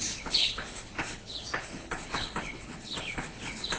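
Chalk tapping and scraping on a blackboard in short strokes as words are written. Small birds chirp faintly in the background in short falling calls.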